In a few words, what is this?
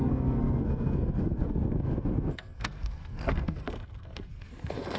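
outboard motor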